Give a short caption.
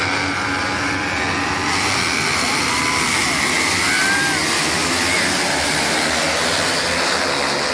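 A pack of 300–400 cc racing motorcycles running on the circuit, several engines revving over one another, with pitches rising and falling as they pass.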